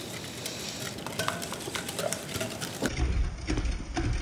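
Egg yolks being beaten with sugar in a bowl: faint, quick clicks and taps of the beater against the bowl. About three seconds in, a low steady hum comes in under them.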